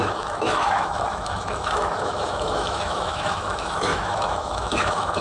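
Thick sauce sizzling and bubbling in a non-stick pan as a spatula stirs it, with a few light clicks and scrapes of the spatula against the pan.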